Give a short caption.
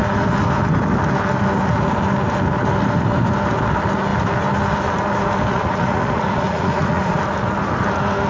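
Wind buffeting the microphone while riding along a road, with a steady hum.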